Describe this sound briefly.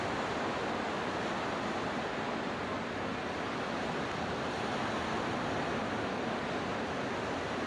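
Steady rushing noise of beach surf and wind, even and unbroken throughout.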